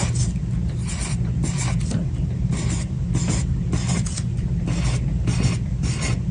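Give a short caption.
Wooden pencil writing on paper: a quick, faint series of short scratching strokes as small zeros are drawn one after another down a column.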